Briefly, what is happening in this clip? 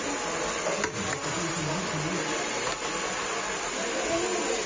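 Steady rush of water from a salon wash basin's handheld sprayer running as hair is scrubbed and rinsed in the sink.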